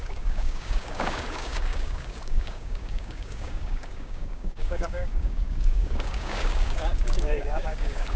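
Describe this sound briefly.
Wind buffeting the microphone over water splashing and sloshing against a boat's hull.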